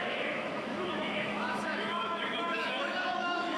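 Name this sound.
buzzer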